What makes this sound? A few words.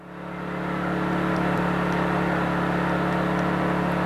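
machine hum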